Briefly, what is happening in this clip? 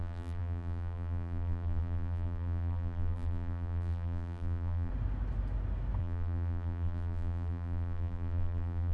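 Steady low drone of the 2022 BMW X6M cruising, its twin-turbo V8 and the road noise heard from inside the cabin, with no revving.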